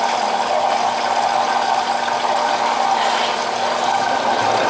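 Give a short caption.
LG WD12596 11 kg front-loading washing machine running mid-cycle.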